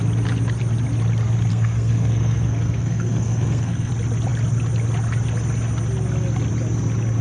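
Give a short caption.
A steady low engine-like hum, with a faint, steady high-pitched whine above it and a few soft clicks.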